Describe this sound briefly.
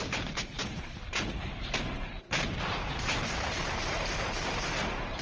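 Automatic rifle gunfire.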